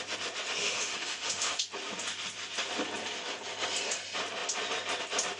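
Fingers scrubbing shampoo lather into wet hair and scalp: a continuous wet squishing and rubbing with many small irregular crackles, over a low steady hum.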